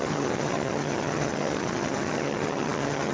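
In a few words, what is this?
songbird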